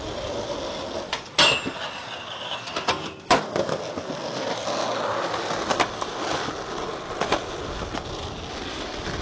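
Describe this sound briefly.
Skateboard wheels rolling over rough concrete, broken by sharp clacks of the board on the ground.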